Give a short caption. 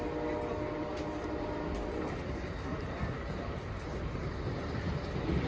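A P40DC locomotive's Nathan K5LA five-chime air horn sounds long, long, short, long, the standard warning for a grade crossing ahead, heard from inside a passenger coach. Underneath is the steady rumble of the train running at speed.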